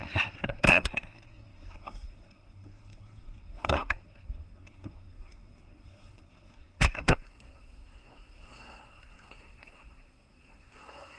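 Water sloshing against a plastic kayak hull, with several sharp knocks or splashes: a cluster at the start, one about four seconds in and a quick double one about seven seconds in.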